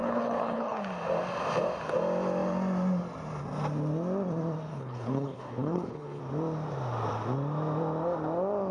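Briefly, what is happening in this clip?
Lada VFTS rally cars' four-cylinder engines revving hard at full attack, the pitch climbing and dropping over and over with gear changes and lifts. It is several passes joined by abrupt cuts.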